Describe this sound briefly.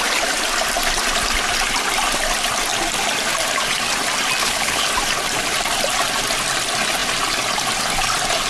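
Shallow muddy water trickling and sloshing steadily as hands grope through mud under the water.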